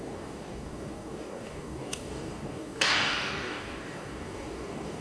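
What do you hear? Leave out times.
Sharp metallic clicks as a dial torque meter is fitted into a tapper's two-jaw chuck and handled against the steel wrench and glass tabletop.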